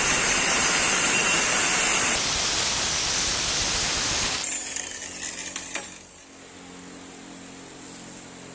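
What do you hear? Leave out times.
Angle grinder disc grinding a steel blade made from old circular-saw steel.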